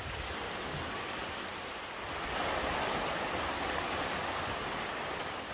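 Sea waves surging into a narrow rocky inlet: a steady rush of surf that swells louder about two and a half seconds in, then eases slightly.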